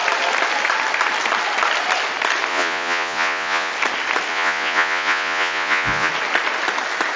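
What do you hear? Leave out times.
Audience applauding at the close of a speech.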